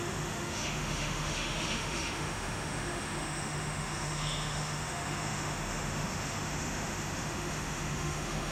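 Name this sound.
ambient noise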